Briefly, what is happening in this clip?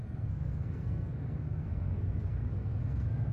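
Engine and road noise heard from inside a moving city bus: a steady low rumble.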